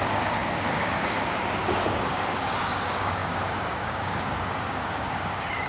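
Steady rush of a fast-flowing, rain-swollen river, with small birds chirping in short high notes every half second or so.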